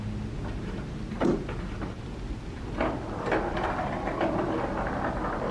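Cat batting a ball around a plastic circular track toy: one sharp knock about one and a half seconds in, then from about three seconds a run of irregular clicks and rattles as the ball rolls and knocks in the track.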